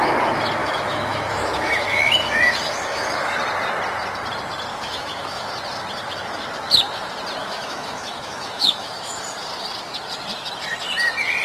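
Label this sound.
bird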